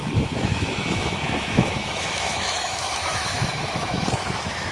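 Wind buffeting the microphone: an uneven low rumble broken by irregular soft thumps.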